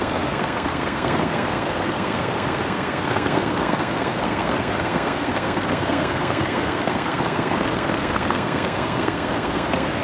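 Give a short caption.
Steady rain falling on broad taro leaves and garden plants.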